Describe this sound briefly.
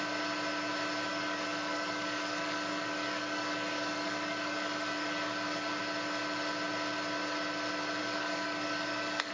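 Metal lathe running at a steady speed with a constant gear whine, taking a light finishing cut on a 4140 steel shaft.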